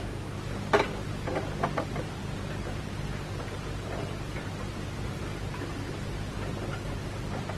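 A few light clicks and taps, the sharpest about a second in, then only faint scattered ticks over a low steady room hum.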